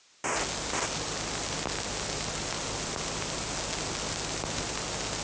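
Old film soundtrack noise: a steady hiss with a low hum that starts about half a second in, broken by three sharp clicks.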